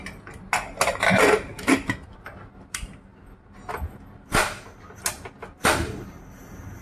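Pressure cooker being closed up for cooking: an irregular run of sharp metal clicks and clanks as the lid is fitted and locked and the cooker is set down on the stove, followed near the end by a faint steady hiss.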